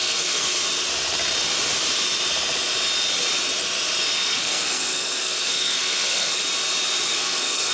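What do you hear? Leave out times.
Electric hand mixer running steadily, its beaters whirring through a thick batter in a bowl, with a steady high motor whine.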